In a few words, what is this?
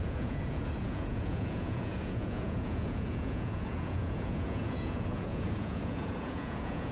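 freight train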